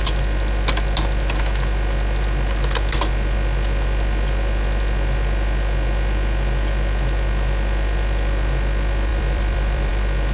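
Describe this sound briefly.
Typing on a computer keyboard.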